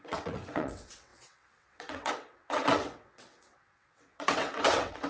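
Plastic clothespins clattering as they are scooped off a hard stone floor and dropped into a plastic container, in several short bursts of clicks with quiet gaps between.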